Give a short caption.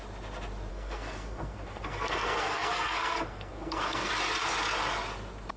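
A few light clicks.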